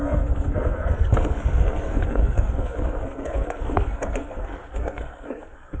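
An electric bike rolling over a mown hay field: tyres crackling over dry stubble and the bike clicking and rattling, with wind rumbling on the handlebar-mounted camera's microphone. It gets quieter near the end.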